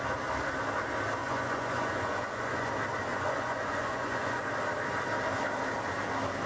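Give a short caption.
Makino MC65 horizontal machining center running with its spindle brought up: a steady mechanical whine over a low hum.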